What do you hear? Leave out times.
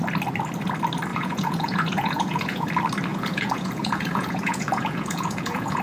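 Running water, steady, with many small splashes and drips.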